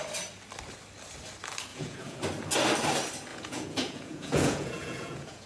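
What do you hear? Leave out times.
Paper towel being crumpled and rustled in the hands around broken eggshells, in a few short crinkling bursts.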